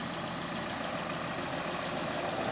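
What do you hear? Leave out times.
Valtra tractor's diesel engine running as the tractor drives and turns on a dirt farm road, growing steadily louder as it comes closer.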